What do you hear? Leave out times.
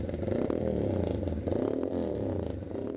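Vehicle engine running and rattling, heard from a camera mounted on the moving vehicle as it drives across the salt flat.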